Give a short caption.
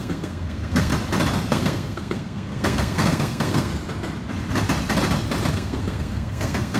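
Double-stack intermodal well cars rolling past at speed.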